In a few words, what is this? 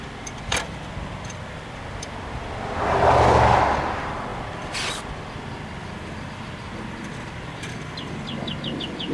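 zip tie cutting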